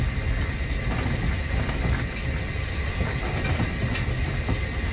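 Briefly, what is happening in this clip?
1915 Orenstein & Koppel steam tram locomotive running light along the track: a steady rumble of wheels on rail with scattered clicks and a constant hiss.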